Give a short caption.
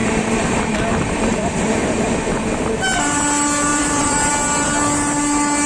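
A train rolling along the track, heard from the open doorway of a moving coach as a steady rumble of wheels and wind.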